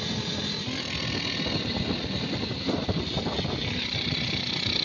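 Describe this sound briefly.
Scooter engine fitted with a CPO PE24 carburettor on an otherwise stock engine, pulling under throttle on the road. Its note climbs as it accelerates and drops back when the throttle eases, a few times, over heavy wind and road noise on the microphone. The rider judges the carburettor to be running normally.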